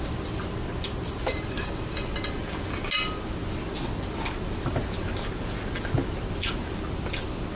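Forks clicking and scraping against plates of fish and fries while eating, with one sharp, louder clink about three seconds in and soft chewing between.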